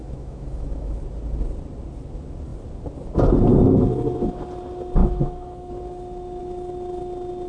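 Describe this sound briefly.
A sudden loud bump.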